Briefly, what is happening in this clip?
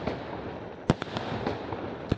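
'Matrix' 16-shot, 20 mm firework battery (cake) firing.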